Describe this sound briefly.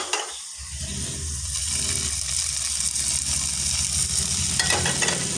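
Seasoning frying in oil in a small nonstick pan, sizzling.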